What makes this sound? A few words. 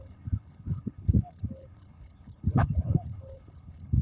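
insect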